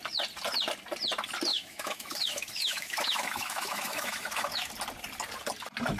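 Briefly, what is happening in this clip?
Chickens in a farmyard.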